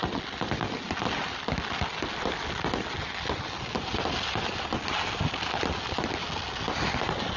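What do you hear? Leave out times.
Many consumer fireworks going off at once: a steady run of bangs and pops.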